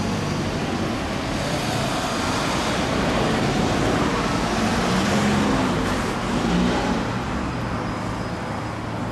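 Road traffic: vehicle engines running, with a car passing that swells and fades in the middle.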